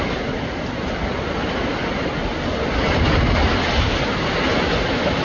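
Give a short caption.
Strong storm wind gusting through leafy trees.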